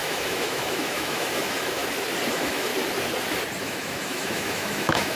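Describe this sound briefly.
Shallow rocky stream flowing steadily, a constant rush of water.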